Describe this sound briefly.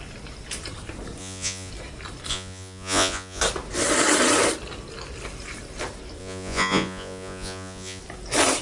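A man slurping egg noodles off chopsticks: a string of short, wet slurps.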